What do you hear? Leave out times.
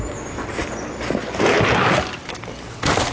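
Knocks and clatters of a mountain bike on a dirt trail.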